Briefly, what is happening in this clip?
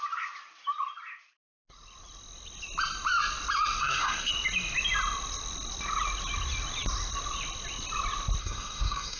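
Forest wildlife sounds.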